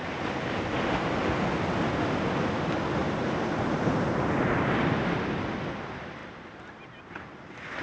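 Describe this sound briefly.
Ocean surf breaking on a sandy beach, rising and falling in long swells, with wind buffeting the microphone.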